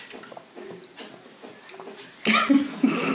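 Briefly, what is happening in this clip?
A baby sucking on the straw of a small juice carton: faint wet sucking and small clicks.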